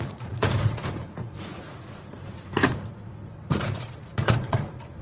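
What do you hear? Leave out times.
Hands working a Bowman baseball card box with scattered rustles and clicks.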